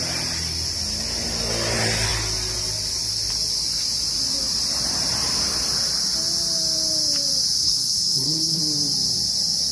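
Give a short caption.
A steady high-pitched chorus of insects drones on throughout.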